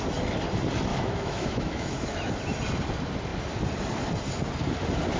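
Freight train's autorack cars rolling slowly past at about 15 mph, steel wheels rumbling and clattering on the rails.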